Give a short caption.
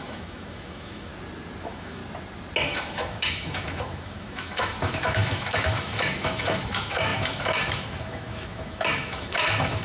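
Hydraulic shop press being worked to force a rusted-in mounting bolt out of a propeller hub.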